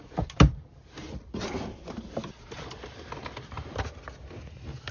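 Scattered knocks, taps and rubbing from handling, with one sharp knock about half a second in.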